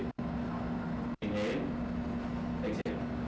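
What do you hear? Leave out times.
Indistinct voices in a room over a steady low hum. The sound cuts out for an instant several times.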